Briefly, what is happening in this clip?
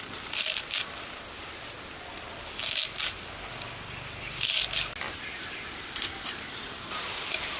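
A high insect trill pulsing steadily in the background, with scattered sharp knocks and clicks.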